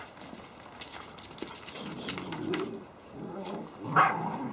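Three-month-old Caucasian shepherd puppies playing, with growly vocal sounds and a short, loud bark about four seconds in, over scattered scuffling clicks.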